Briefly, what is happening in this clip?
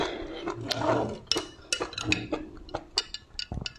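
Close-up mouth sounds of eating.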